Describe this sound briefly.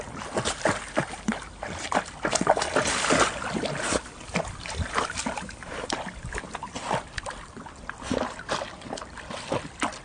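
A Lagotto Romagnolo dog swimming in a lake.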